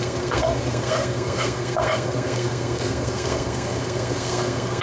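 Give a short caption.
A utensil scraping and knocking against a pot as flour and mushrooms are stirred constantly, over a faint sizzle. The flour is cooking into the fat to thicken the soup, and is kept moving so it doesn't stick and burn.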